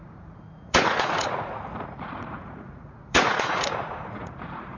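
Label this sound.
rifle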